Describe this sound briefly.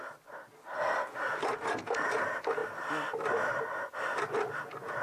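A man breathing hard and straining while heaving an engine into place.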